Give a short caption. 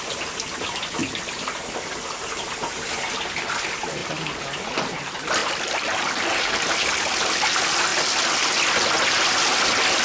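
Running water splashing.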